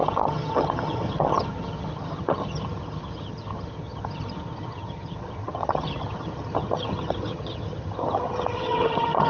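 The RC micro plane's small electric motor gives a faint, steady whine of even pitch. It is louder near the start and grows again near the end as the plane passes closer. A few sharp clicks and faint bird chirps sound now and then.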